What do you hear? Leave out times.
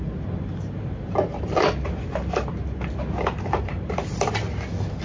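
Small cardboard product box handled and its flap pulled open: a scattering of short rustles and taps.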